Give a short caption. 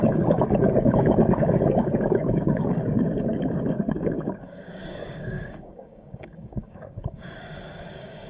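Scuba diver breathing through a regulator underwater.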